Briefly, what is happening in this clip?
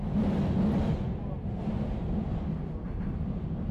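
Seoul Metro Line 5 subway train running between stations, heard from inside the car.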